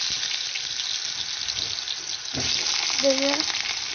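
Potato wedges sizzling in hot oil in an iron kadai, a steady crackling hiss that grows louder about halfway through.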